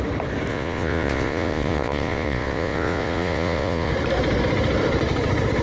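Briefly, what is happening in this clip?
Motorcycle engine running as the bike is ridden, under a steady rush of noise.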